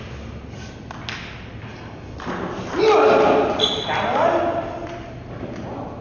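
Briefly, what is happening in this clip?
Celluloid-style table tennis ball clicking in sharp, scattered pings as it is bounced on the table and paddle in a large hall.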